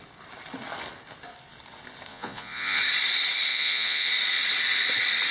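Steady hiss of air escaping from the cylinder of a 1912 Fairbanks-Morse 15 hp hit-and-miss engine as its flywheel is rolled slowly over by hand through the compression stroke. It starts about halfway through after a few soft knocks and holds steady.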